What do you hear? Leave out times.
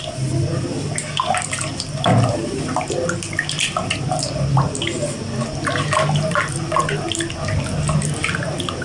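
Orange-juice and cornflour sauce bubbling and spattering in a nonstick wok over raised heat while a silicone spatula stirs it briskly. Irregular soft ticks and scrapes run over a faint low hum.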